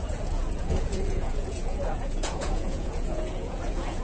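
Busy fast-food restaurant ambience: indistinct chatter of diners with a few sharp clinks of cutlery and dishes, the clearest about two and a half seconds in.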